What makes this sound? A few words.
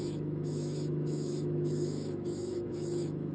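wood lathe sanding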